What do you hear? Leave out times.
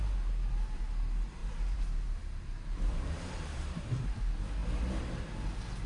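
MINI Cooper engine running, heard from inside the cabin, its revs rising and falling, with a few short knocks.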